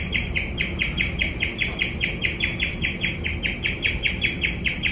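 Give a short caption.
Guinea pig chirping: a fast, steady, bird-like run of high chirps that goes on and on, broken only by a few brief pauses.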